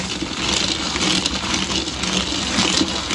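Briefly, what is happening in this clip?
Snails in their shells clinking and scraping against an iron wok as they are stirred with a metal slotted spoon, over a steady sizzling hiss.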